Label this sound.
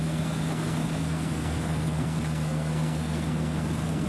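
diesel engine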